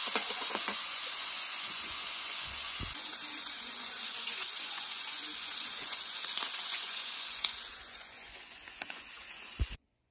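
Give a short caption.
Pork belly (samgyeopsal) sizzling on the grill plate of an electric grill pan, a steady loud hiss with a few sharp clicks.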